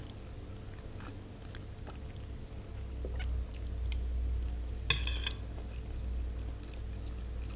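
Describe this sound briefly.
Close-miked chewing and biting of fried pasta, over a low steady hum, with two sharp clicks.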